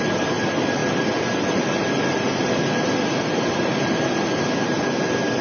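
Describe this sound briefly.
Tea-processing machinery running steadily in a CTC tea factory's fermenting section: a dense, even machine noise with one steady high whine over it.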